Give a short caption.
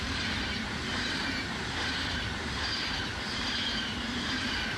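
An SBB IC 2000 double-deck train hauled by an Re 460 electric locomotive passing on a curve.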